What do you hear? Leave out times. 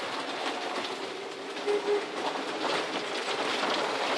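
Cab noise of a Land Rover on the move: a steady rush with continual rattling and clatter from the body and fittings.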